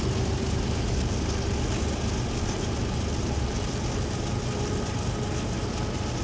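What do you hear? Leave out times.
Two diesel-electric freight locomotives running steadily under power, a low engine rumble heard from a vehicle pacing alongside, with road and wind noise.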